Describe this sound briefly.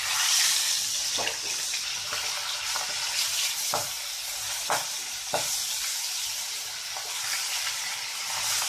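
Pieces of baghair (goonch catfish) rubbed with salt and turmeric are frying in hot oil in an aluminium kadai. There is a steady sizzle with sharp pops of spattering oil.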